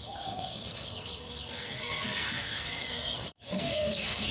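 Birds calling over faint rural ambience; about three and a half seconds in the sound drops out briefly and returns louder, with light crackling from split wood burning in a clay wood-fired stove.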